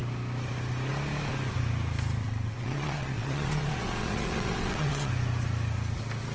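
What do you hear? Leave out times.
A 2018 Polaris RZR XP 1000 side-by-side's parallel-twin engine, heard from the cab while driving a trail. It revs up and eases off over and over as the throttle is worked.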